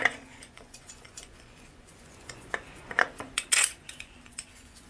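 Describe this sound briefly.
Light metallic clinks and taps of bolts and hand tools against an LS V8's front cover while a water pump is bolted on.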